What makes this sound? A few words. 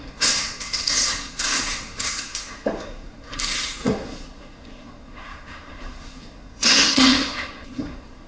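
torque wrench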